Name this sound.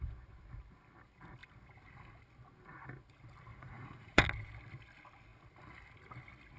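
kayak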